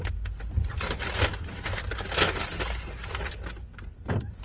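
Rustling and irregular small clicks and taps of fast-food packaging being handled.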